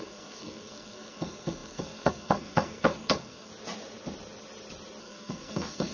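A machete blade chopping with quick sharp knocks, a run of about eight at roughly four a second, growing louder, then a few single knocks. Behind it runs the steady high-pitched drone of insects.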